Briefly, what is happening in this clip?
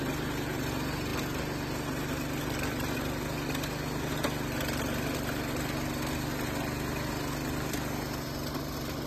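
Small single-cylinder engine of a walk-behind power tiller running steadily under load as its rotary tines work through the mud of a flooded rice paddy.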